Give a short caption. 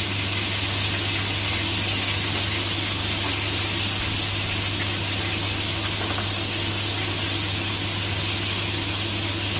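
Boiled pork loin steaks frying in oil in a pan, a steady sizzle with a few small pops, over a steady low hum.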